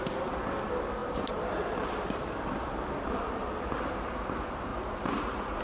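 Steady hum of an indoor hall with a faint steady tone, broken by a few light taps of a small tennis racket against the ball and court surface, the sharpest about a second in.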